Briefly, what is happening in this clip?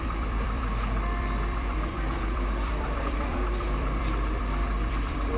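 Mixed choir singing slow, sustained chords.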